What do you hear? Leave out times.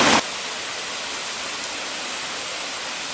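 Steady loud rushing of water in a canyon.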